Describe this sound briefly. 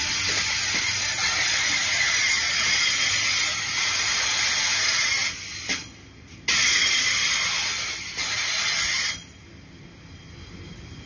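Sydney Trains double-deck electric train running past and away along the platform.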